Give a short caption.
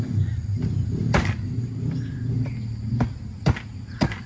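Meat cleaver chopping wild boar ribs into small pieces on a cutting board: five sharp chops, irregularly spaced.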